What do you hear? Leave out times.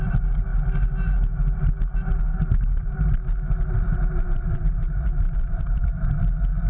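Riding a bicycle over paving stones, heard through an action camera's microphone: a steady low rumble of wind and tyres, with many small clicks and rattles from bumps in the path.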